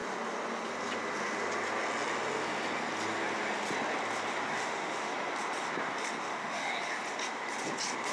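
Steady street traffic noise, a wash of passing vehicles that swells a little early on and holds. Scattered clicks and a brief louder knock come near the end.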